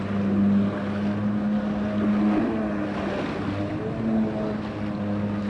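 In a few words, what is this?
boat engine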